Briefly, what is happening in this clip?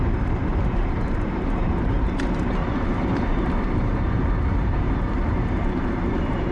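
Steady rush of wind buffeting the microphone of a camera riding on a moving e-bike.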